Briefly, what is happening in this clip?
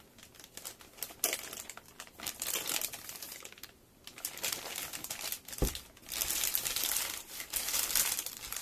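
Bubble-wrap packaging crinkling and rustling in irregular bursts as it is handled and pulled off a box.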